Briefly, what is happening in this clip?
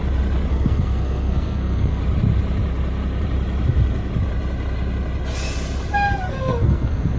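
Mack LE garbage truck's engine running steadily.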